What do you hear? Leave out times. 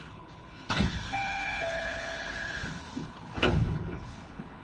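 Suspended monorail car's sliding doors working at a station stop.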